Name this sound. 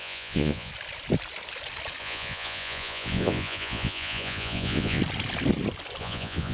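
rushing noise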